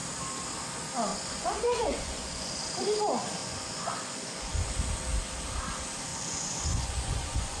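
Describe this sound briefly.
Steady high insect buzz.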